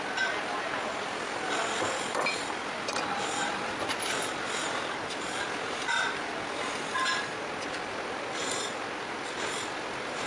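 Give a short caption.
Clinks and taps of metal as a pedestal fan motor's aluminium housing, end cover and hand tools are handled and fitted together.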